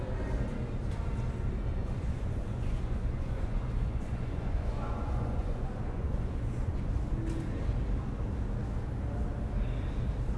Kottbusser Tor, Berlin, Deutschland - soundwalking in the pandemic
Berlin, Kottbusser Tor, walking through the station on different levels. Only a fraction of people are here, compared to normal crowded workdays, trains are almost empty
(Sony PCM D50, Primo EM172)